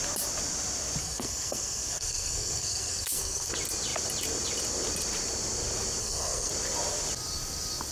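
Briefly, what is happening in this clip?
Steady high-pitched insect chorus, with a series of short sharp clicks from scissors snipping durian stems and fruit being handled.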